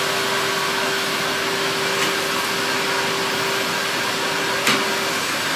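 Vacuum cleaner running steadily: an even rushing noise with a constant hum, and a single click about four and a half seconds in.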